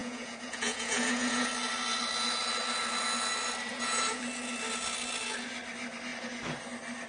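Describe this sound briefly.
Band saw with a half-inch blade running with a steady hum while cutting curves in wood to the marked line.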